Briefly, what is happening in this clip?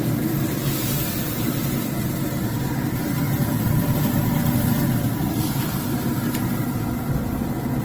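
Traeger pellet grill running with its lid open: a steady low mechanical hum, with burger patties sizzling softly on the grate as a hiss that comes and goes.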